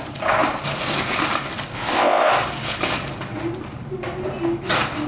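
Thin disposable plastic gloves crinkling and rustling as they are pulled off, in several short bursts, the loudest about two seconds in.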